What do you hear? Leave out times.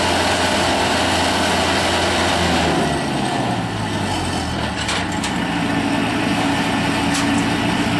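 2006 Bowie IBD-7 straw blower running loud and steady.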